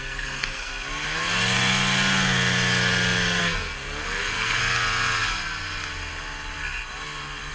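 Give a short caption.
Lynx Boondocker 800 snowmobile's two-stroke twin engine revving up and down under load in deep powder, the throttle worked over and over.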